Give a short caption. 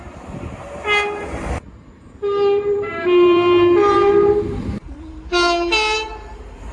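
British passenger train horns sounding many short blasts, often two notes in turn, one after another.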